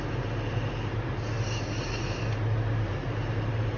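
Steady low hum of a car idling, heard from inside its cabin while it sits parked.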